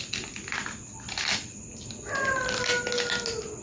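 Clear plastic cake packaging crinkling and crackling as cake is broken out of it, in scattered sharp crackles. Partway through, a drawn-out, slightly falling hum lasts about a second and a half.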